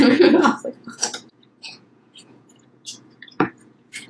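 A short burst of voice at the start, then scattered wet mouth sounds of people eating noodles: slurps, chewing and lip smacks. One louder smack comes just before the end.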